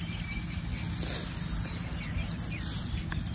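Wind buffeting the phone's microphone, with a few faint bird chirps over it.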